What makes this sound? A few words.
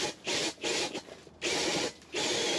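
ice auger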